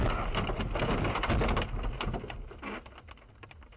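A car crashing off the road into trees: a loud, rough rush of crashing and scraping against the body with many sharp cracks, dying down after about three seconds.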